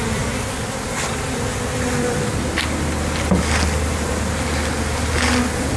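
A dumped-out honeybee colony massed on a tarp, buzzing steadily as the bees crawl and fly. A single sharp click about three seconds in.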